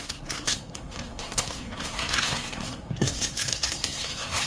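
Small plastic bags of diamond-painting drills being handled and set down: a quick run of crinkling plastic with many small clicks.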